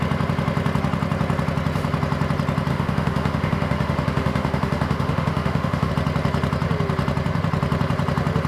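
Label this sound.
diesel truck engine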